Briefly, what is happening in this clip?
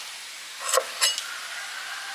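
A heavy cleaver chopping on a wooden cutting board, cutting chillies and a fresh root.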